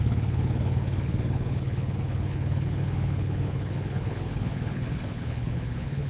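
A motor vehicle engine running steadily at low revs, a low rumble that sets in at the start and eases slightly near the end.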